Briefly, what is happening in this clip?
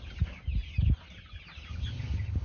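A flock of six-week-old chickens cheeping and clucking continuously.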